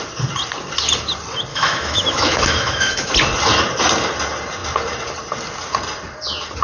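Green junglefowl chicks giving a few short, high peeps, with several sharp taps and knocks as they peck at a hand and move about a wire cage.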